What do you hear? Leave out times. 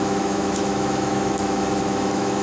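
A steady hum throughout, with a few light clicks and snips of steel scissors cutting a small paper tag.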